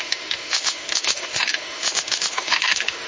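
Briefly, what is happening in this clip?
Cordless drill-driver driving screws through cedar slats, with a dense run of irregular sharp clicks and clatters from wood and metal parts over a faint steady hum.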